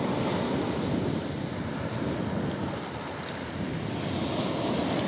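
Sea surf washing onto a pebble beach, a steady rush that swells and eases, with wind buffeting the microphone.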